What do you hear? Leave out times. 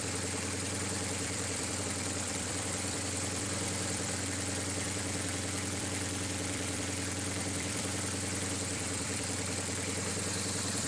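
Yak-55M's nine-cylinder M-14P radial engine idling steadily, with the three-blade propeller turning.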